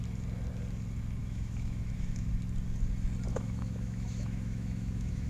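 Spinning reel being cranked to retrieve a spinnerbait, a faint steady whir over a constant low hum, with a couple of faint clicks about halfway through.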